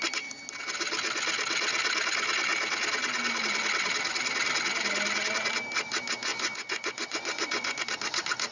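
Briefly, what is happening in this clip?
Hand file rasping across the brass of an old hammer head.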